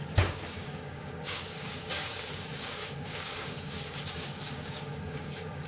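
A single knock about half a second in, then several seconds of uneven crinkly rustling from a plastic bag being handled.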